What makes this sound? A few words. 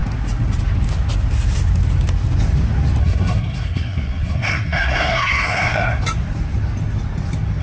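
rooster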